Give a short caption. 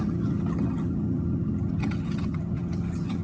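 Steady machine hum with a low drone, and scattered small knocks and scrapes of a boning knife and reindeer ribs on a plastic cutting board.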